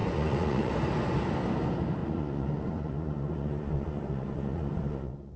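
2006–2011 Honda Civic's HVAC blower motor running at maximum speed during the climate control self-test, a steady rush of air from the dash vents. It shuts off suddenly near the end as the test finishes, with the blower working normally.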